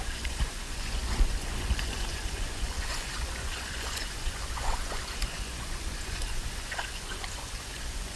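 Sea kayak paddling in calm water: the paddle blades dip and drip with small splashes and trickles, over a low steady rumble.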